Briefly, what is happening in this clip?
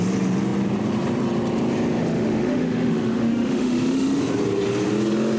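Engines of a pack of figure-eight stock cars running hard around the track, their pitch rising and falling as they accelerate and lift.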